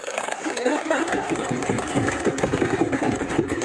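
An engine running with a steady drone and a fast, even ticking that settles in about a second in.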